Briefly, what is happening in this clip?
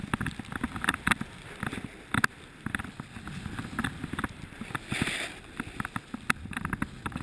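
A steady rushing noise with frequent short knocks and scrapes, typical of riding down a packed-snow slope, with no engine note.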